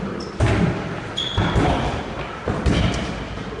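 Boxing-glove punches landing on focus mitts: sharp smacks about half a second in, a quick cluster between one and a half and two seconds in, and another just before three seconds, with a brief high squeak among them.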